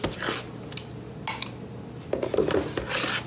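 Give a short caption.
Metal ladle scooping and scraping mashed strawberries in a dishpan and knocking against a glass measuring cup.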